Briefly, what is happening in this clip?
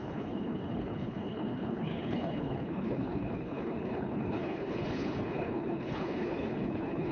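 R160A-2 subway train pulling into an underground station: a steady rumble of cars and wheels on the rails, with high, steady wheel squeal.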